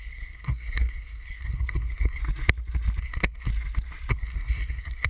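Rumble and wind buffeting on a helmet-mounted action camera's microphone while moving along a dryland trail, with scattered sharp knocks and clicks.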